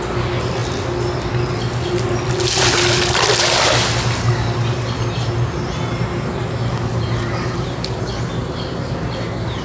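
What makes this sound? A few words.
cast net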